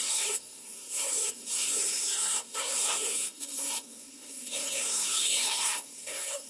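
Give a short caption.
A voice singing in short phrases.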